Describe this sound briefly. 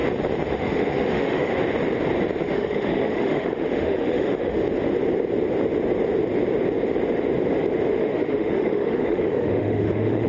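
BMW K1600GT's inline-six engine running under way beneath a steady rush of wind and road noise.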